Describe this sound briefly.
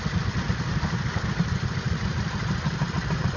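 Small engine of a two-wheeled walk-behind tractor running steadily under load as it pulls a plough through the soil, with a fast, even beat.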